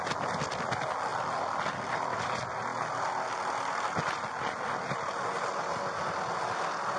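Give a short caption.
Police helicopter hovering, its rotor and turbine making a steady drone.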